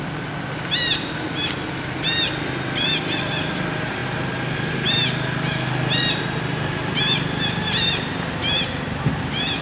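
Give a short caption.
Macaques.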